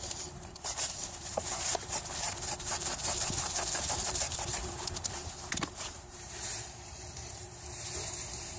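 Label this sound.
battery terminal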